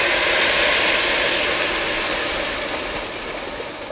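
Hot water poured from an electric kettle onto basmati rice in a pot, a steady rushing hiss that slowly fades.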